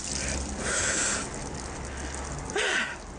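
A man gasping and hissing sharp breaths from the shock of ice-cold water just poured over his head, with the water splattering off him, then a short voiced cry about two and a half seconds in.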